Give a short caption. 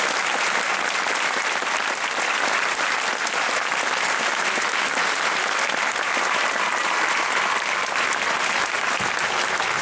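Audience applauding steadily: dense clapping from many hands.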